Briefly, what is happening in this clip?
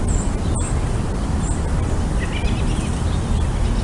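Scattered short bird chirps and calls over a steady low rumble.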